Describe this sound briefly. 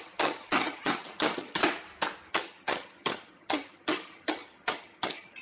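Plastic toy hammers pounding the pop-up moles of a children's whack-a-mole game board.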